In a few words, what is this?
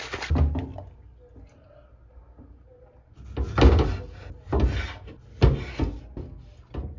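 kitchen sounds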